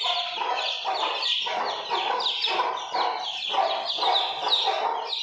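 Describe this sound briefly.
A cage full of Aseel chicks peeping nonstop, many short high calls overlapping in a constant chorus.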